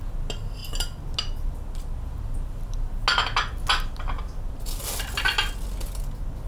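A steel ladle clinking against a glass bowl as shrimp and mussels are tipped into wet batter and stirred in. The clinks are scattered, with two busier bursts about two and a half and four and a half seconds in, over a low steady hum.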